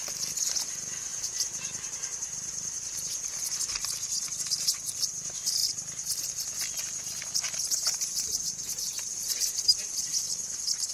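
Steady high-pitched chirring of crickets, with irregular rustling and light scuffling clicks as kittens pounce at a large beetle among straw and plastic.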